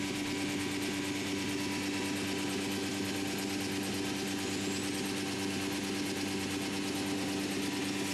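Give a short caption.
Anderson Stratos Pro CNC router running: a steady machine hum made of several held tones.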